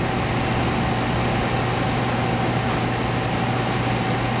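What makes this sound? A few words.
freight train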